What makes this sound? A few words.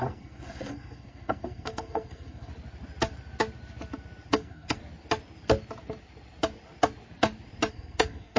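machete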